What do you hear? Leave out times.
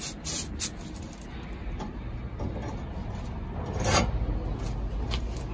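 A wood stove being lit: crumpled newspaper and kindling handled in the iron firebox, with rustling, scraping and irregular clicks.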